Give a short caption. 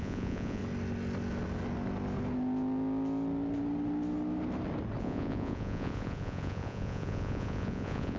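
Motorcycle engine running at road speed with wind rush, heard from a bike-mounted camera.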